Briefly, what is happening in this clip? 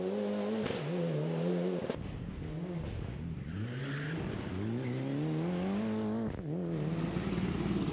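Mitsubishi Lancer Evolution hillclimb car accelerating hard. The engine note climbs again and again, with a brief drop at each upshift.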